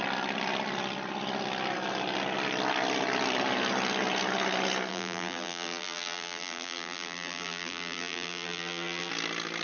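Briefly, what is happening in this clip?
Bücker Jungmann (CASA 1.131) biplane's propeller engine on a fly-by.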